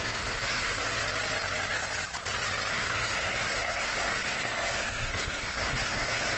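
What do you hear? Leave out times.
Honda GX35 single-cylinder four-stroke brush-cutter engine running at cutting speed while the cutter swings through tall grass. Its sound dips briefly several times as the throttle is eased and opened again.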